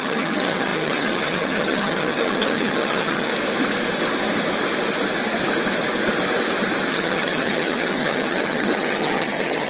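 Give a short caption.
Steady rush of water flowing into a small pond, under a constant high insect drone.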